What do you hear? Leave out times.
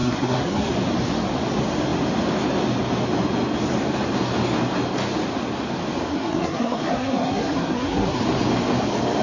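MBTA Red Line subway train running along an underground station platform.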